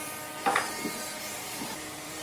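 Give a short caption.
A small electric motor humming steadily in a workshop.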